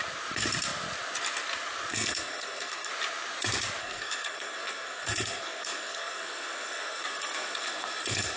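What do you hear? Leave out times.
Hand winch being ratcheted to tension a rope tied to a tree.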